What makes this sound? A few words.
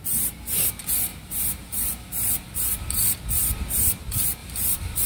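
spray can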